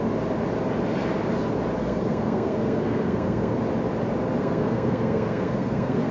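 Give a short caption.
Steady machine hum with a low drone and faint steady tones, unchanging throughout.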